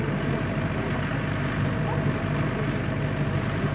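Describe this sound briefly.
Steady background hum and hiss of a live launch-broadcast audio feed, unchanging throughout.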